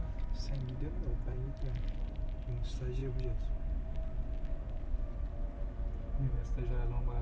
exiting the Teleferik on the other side of Macka Park
22 February 2010